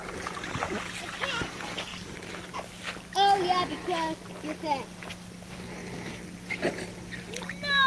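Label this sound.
child voice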